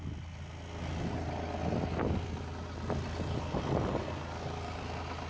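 Electric boat conversion under way: a steady low hum from the drive, with wind and water noise and a few light knocks about two, three and four seconds in.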